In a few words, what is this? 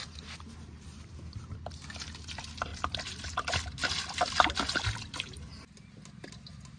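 pouring water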